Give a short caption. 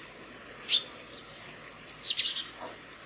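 House sparrows chirping at a seed feeder: short, sharp chirps throughout, now single, now bunched into quick runs.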